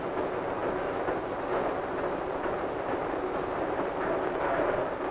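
Steady hiss and rumble with no distinct events: the background noise of an old 16mm film soundtrack.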